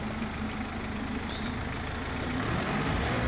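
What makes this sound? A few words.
SUV engine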